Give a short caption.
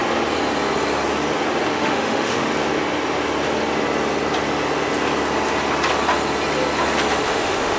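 A John Deere 110 excavator's diesel engine running steadily while its bucket tears and handles wooden demolition debris, the wood cracking and splintering.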